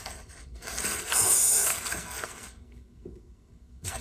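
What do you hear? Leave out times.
Construction paper rustling and being handled on a table.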